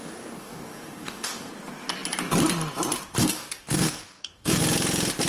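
Impact gun spinning on and tightening the front axle nut on a car's hub: a few short bursts of rattling, then a longer run of rapid hammering from about four and a half seconds in as the nut tightens down.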